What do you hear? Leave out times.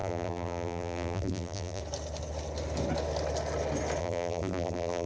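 G-scale Thomas the Tank Engine model locomotive running along garden track with its coaches: a steady electric motor and gear hum under a light rattling of wheels and rolling stock.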